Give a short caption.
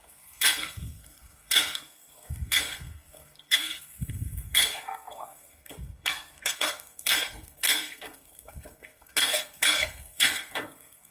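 Metal spoon clanking and scraping against a pan while vegetables are stirred: a dozen or so irregular strikes, with a few dull knocks among them.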